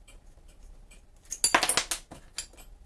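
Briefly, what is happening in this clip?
Light metallic clicks and clinks as the dividing head's crank handle is worked loose and taken off the index plate.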